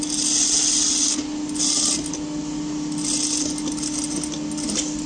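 Industrial sewing machine stitching an invisible zipper onto fabric in several short runs, over the steady hum of its motor.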